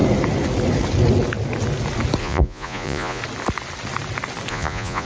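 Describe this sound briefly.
Rain falling steadily.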